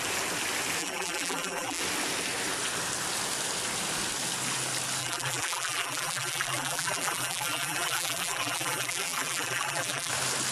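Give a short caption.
Heavy rain pouring steadily, splashing into standing water on the flooded ground.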